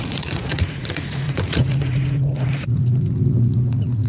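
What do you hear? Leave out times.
Bundle of dry twigs catching fire over hot coals, crackling with many sharp snaps and pops.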